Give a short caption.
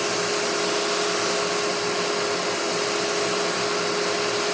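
Small benchtop vertical sander running steadily with a constant motor whine, as a plywood piece is pressed and sanded against it.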